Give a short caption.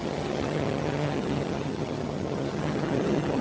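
Ocean surf: a steady rushing of waves that swells and eases a few times.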